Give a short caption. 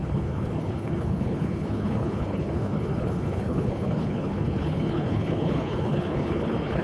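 Airport ambience of jet aircraft engines running at a distance: a steady rumble that grows slightly louder.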